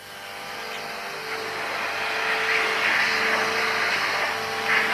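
Numerically controlled milling machine cutting an aircraft part. A steady whine runs over a rushing machining noise that builds up during the first couple of seconds, and the whine breaks off briefly about three seconds in.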